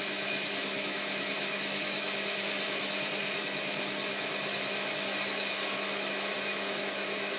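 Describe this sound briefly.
Warco mini lathe running at a steady speed.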